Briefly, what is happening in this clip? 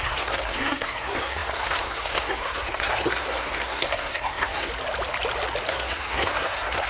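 Shallow stream water steadily running and trickling over and between concrete stepping stones, a continuous babbling rush with many small splashy crackles.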